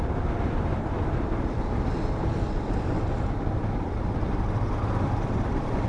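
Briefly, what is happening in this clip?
Motorcycle at steady cruising speed: a constant engine hum under rushing wind noise, with no change in pace.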